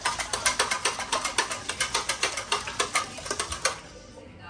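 Wire whisk beating raw eggs in a bowl: quick, even clicking strokes of the metal whisk against the bowl, several a second. The strokes pause briefly near the end, then start again.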